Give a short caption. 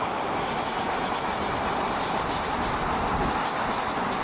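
Steam hissing steadily out of a fumarole (solfatara) vent.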